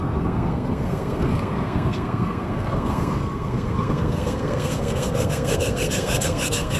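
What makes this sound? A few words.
stream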